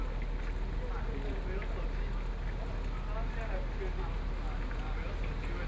Zhongshan District, Taipei City - Construction site
Construction Sound, Traffic Sound, Binaural recordings, Zoom H4n+ Soundman OKM II